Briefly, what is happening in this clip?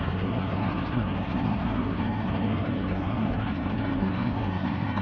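Steady drone of a diesel engine running at a constant speed, an even low hum that does not change.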